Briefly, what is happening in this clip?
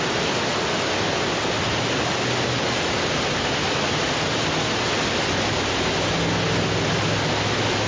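Steady rushing of water spilling over a concrete low-head dam, an even, unbroken noise.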